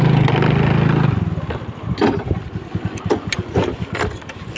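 A scooter's small engine puttering, swelling louder for a couple of seconds, then dying away about a second in. A few light clicks and knocks follow.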